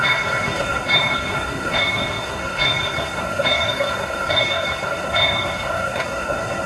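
Model diesel locomotive's sound-system bell ringing evenly, just over once a second, about seven times before it stops near the end. Under it is the steady whine and hum of the running model train.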